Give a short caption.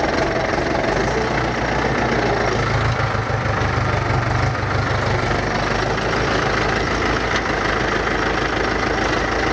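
Mahindra 475 tractor's diesel engine running steadily and loud, heard close to the engine bay while the tractor is driven through mud.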